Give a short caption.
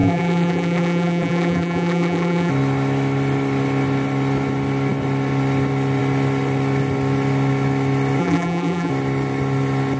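A small river boat's motor running steadily under way.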